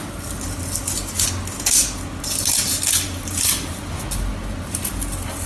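Scissors snipping at the end of a shielded (STP) network cable to strip it: several short, crisp cuts, most of them bunched between about one and a half and three and a half seconds in.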